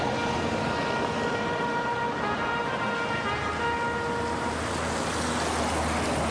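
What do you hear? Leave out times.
Street traffic beside tram tracks.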